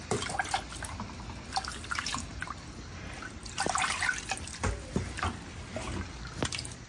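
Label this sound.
pouring liquid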